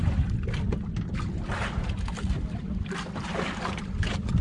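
Wind buffeting the microphone in a steady low rumble, with irregular sloshing of sea water against a small boat's hull.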